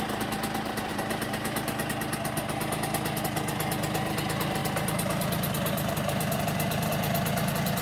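Kreidler K54 moped's 50 cc single-cylinder two-stroke engine idling steadily.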